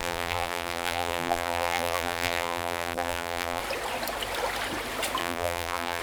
Sound of water, Small streams, Streams and Drop
Zoom H2n MS+XY
Nantou County, Taiwan